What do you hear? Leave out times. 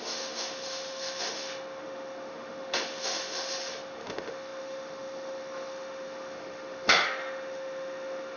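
Multipro MIG welder tack-welding 2 mm hollow steel at 40 A.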